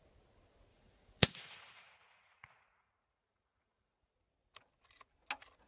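Single suppressed rifle shot from a Ruger Predator bolt-action in .243 Winchester with a 30-calibre suppressor: a sharp crack with a short echoing tail. About a second later comes a faint tick, the sound of the bullet striking the steel target at 300 yards. Near the end there is a quick series of metallic clicks as the bolt is worked to eject the case and chamber the next round.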